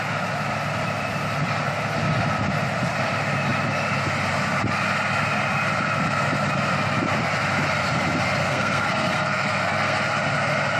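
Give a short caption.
Caterpillar D7 bulldozer's diesel engine running under load as the dozer pushes through bush, growing steadily louder as it comes closer.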